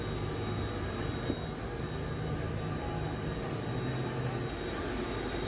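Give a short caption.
Car wash vacuum motor running with a steady drone and a thin high whine.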